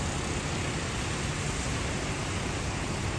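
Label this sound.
road traffic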